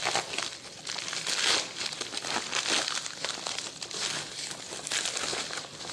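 Plastic shipping mailer bag crinkling and rustling as a hand rummages inside it, a dense irregular run of crackles.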